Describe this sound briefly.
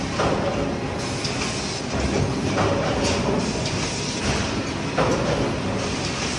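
800-ton Sumitomo hot forging press running over steady heavy machine noise.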